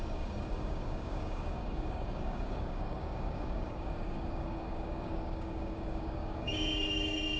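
Haryana Roadways bus driving on the highway, heard from the front of the cabin: steady engine and road noise. Near the end a steady tone sounds for about a second.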